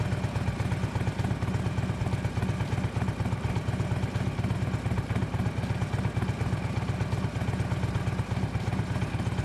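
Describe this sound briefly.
Harley-Davidson bagger's V-twin running through Bassani DNT slip-on mufflers.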